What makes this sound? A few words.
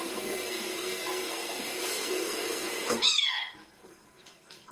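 faucet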